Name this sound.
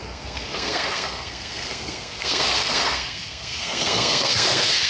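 sea waves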